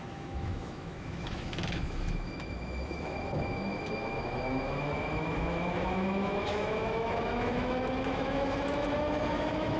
Soundscapes > Urban
TRNInt-XY Zoom H4e Subway station atmosphere SoAM Sound of Solid and Gaseous Pt 1 almost only trains
acoustic, announcement, field-recording, metro, station, subway, train, underground